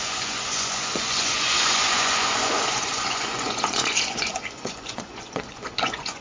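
Milk pouring in a steady stream from a carton into a pot of hot flour-and-margarine roux. The stream thins into scattered drips and small splashes over the last couple of seconds.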